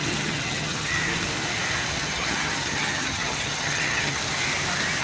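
Steady outdoor background noise, with faint high chirps here and there.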